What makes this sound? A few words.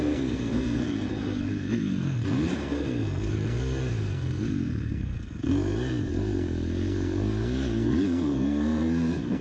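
dirt bike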